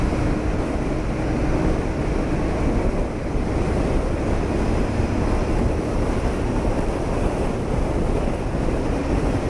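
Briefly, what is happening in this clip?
Wind rushing over the microphone of a moving Royal Enfield GT 650 motorcycle, with its engine running steadily underneath.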